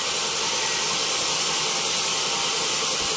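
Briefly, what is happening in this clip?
Band sawmill blade sawing lengthwise through a wet teak log, a loud, steady noise of the running saw and the blade in the wood.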